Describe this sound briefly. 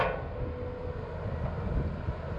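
Volvo EC210B crawler excavator's diesel engine and hydraulics working as the bucket swings back and digs into a soil pile, with heavy wind rumble on the microphone.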